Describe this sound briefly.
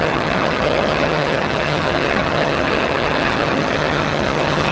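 Steady rush of spring water flowing past.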